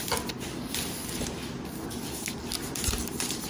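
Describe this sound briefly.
Plastic wrapper of a Panini Prizm 2019-20 cello pack of trading cards being torn open and crinkled.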